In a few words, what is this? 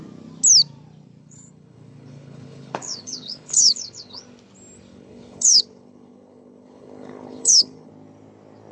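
white-eye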